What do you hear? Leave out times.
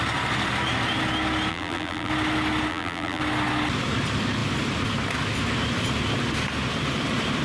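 Diesel engine of an aerial ladder fire truck running steadily.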